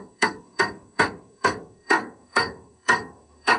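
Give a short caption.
Ball-peen hammer tapping a tight-fitting 4 mm dowel pin into a hole drilled in a Mazda B-series DOHC camshaft.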